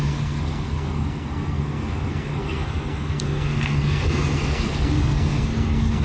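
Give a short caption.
Steady low drone of the berthed ferry MV Bute's engines, with small waves washing on the shingle.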